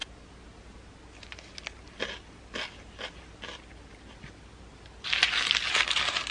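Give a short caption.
Paper wrapping crinkling and rustling as a chicken tortilla wrap is unwrapped, in two spells.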